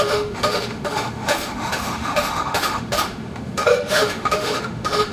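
A metal spoon scraping and clinking against an open can of wet cat food, in short, irregular strokes as the food is scraped out.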